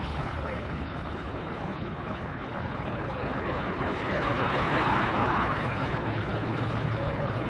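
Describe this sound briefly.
Road traffic passing on a city street, with a steady babble of many voices.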